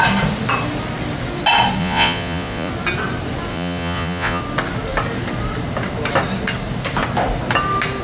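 Steel teppanyaki spatulas scraping and clinking on a hot steel griddle, a string of short sharp taps and scrapes, some ringing briefly, the loudest about one and a half seconds in. A faint sizzle of beef fat frying on the plate runs beneath.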